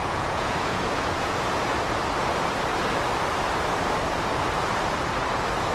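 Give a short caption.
Hurricane-force wind driving heavy rain and spray, a loud, steady rush of noise that never lets up.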